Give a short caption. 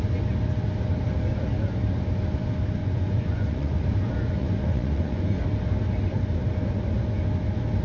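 Airliner cabin noise while taxiing: a steady low rumble of the jet engines at idle, with a thin steady hum above it.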